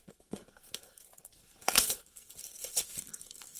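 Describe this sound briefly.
Plastic shrink-wrap on a trading-card hobby box being cut with a serrated knife and pulled off, crinkling and tearing in irregular bursts. A few sharp knocks of the knife or box on the table.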